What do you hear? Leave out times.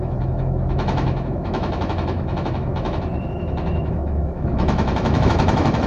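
Ride-along sound inside a moving double-decker bus: the engine drones steadily under road noise and cabin rattles.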